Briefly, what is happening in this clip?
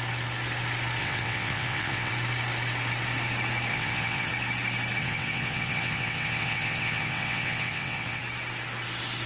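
Metal lathe running with a steady motor hum while the tool takes a turning cut on a cast cylinder head.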